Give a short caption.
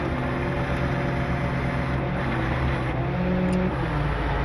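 A tow truck's engine and hydraulics running steadily under load while the wrecker boom lifts. The hum steps to a new pitch a few times as the controls are worked.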